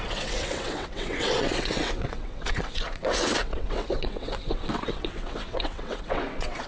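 Close-miked eating of a pastry: a steady run of wet mouth clicks and smacks from chewing, with louder biting sounds about one and three seconds in.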